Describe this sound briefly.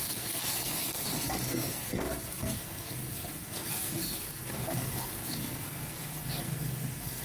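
Fish broth bubbling at a boil in an aluminium pot as sweet potato leaves are pushed into it, with a few sharp knocks from the pot or utensils.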